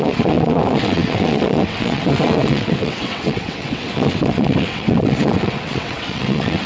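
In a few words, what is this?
freight train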